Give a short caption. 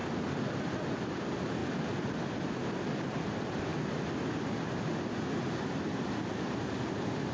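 Rain-swollen waterfall and torrent rushing over a stone weir: a steady, unbroken rush of water.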